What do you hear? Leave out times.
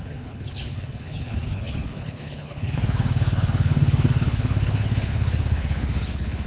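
Small birds chirping over a low engine rumble from motor traffic.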